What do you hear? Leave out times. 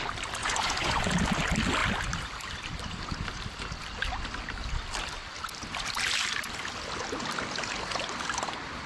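Water splashing and sloshing around a kayak being moved through a shallow river, with a few sharp knocks and a steady low rumble.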